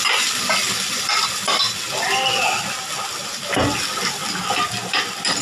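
Ground chilli chutney paste sizzling in hot oil in a frying pan, with a spoon scraping and clinking against the steel mixer jar and pan in a series of sharp clicks; one duller knock about three and a half seconds in.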